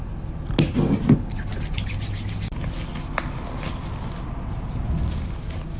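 Two sharp hits about half a second apart, then a clear plastic bag crinkling and rustling as it is handled close to the microphone.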